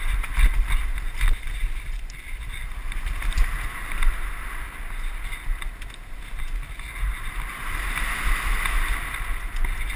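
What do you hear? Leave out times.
Wind rushing over a handlebar-mounted camera's microphone and tyre rumble from a mountain bike riding fast down rocky, gravelly trail.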